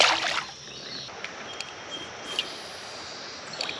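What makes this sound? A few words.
kayak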